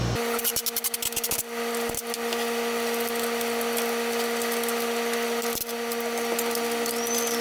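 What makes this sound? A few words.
adhesive tape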